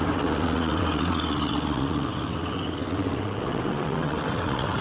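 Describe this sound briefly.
Highway traffic of heavy diesel trucks and cars passing.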